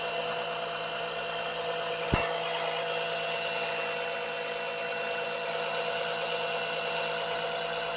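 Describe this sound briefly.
A small electric oil-extractor suction pump runs steadily with a constant whine, pulling too weak a vacuum to lift much of the thick oil.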